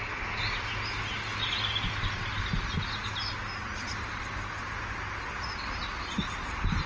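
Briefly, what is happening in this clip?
Dawn chorus: birds calling with short high chirps scattered throughout, over a faint low hum.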